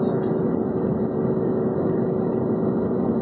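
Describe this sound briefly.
Airliner cabin noise while taxiing: the jet engines and airflow give a steady rumble heard from inside the cabin, with a faint steady hum and a thin high whine running through it.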